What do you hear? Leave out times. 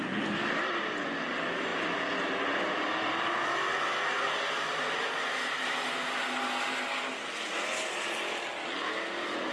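A pack of dirt-track stock cars racing, several engines running hard together, their notes rising and falling as the cars go through the turns.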